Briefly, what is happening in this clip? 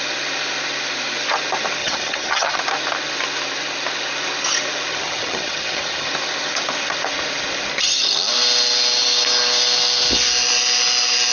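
Scattered light clicks and knocks of gear being handled in a pickup truck bed, over a faint steady hum.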